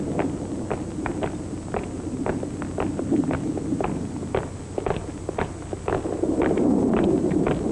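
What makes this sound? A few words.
marching footsteps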